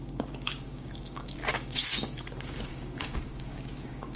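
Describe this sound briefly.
Close-up eating sounds.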